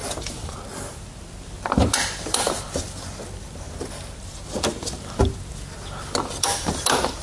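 Scattered sharp clicks and knocks, about half a dozen spread out with pauses between, of a preset oil filter torque wrench being worked on a new spin-on aircraft oil filter as it is torqued down.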